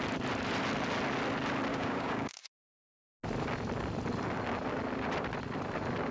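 Motorcycles riding at speed: steady engine sound under heavy wind noise on the microphone. The sound drops out for under a second about two and a half seconds in, then resumes.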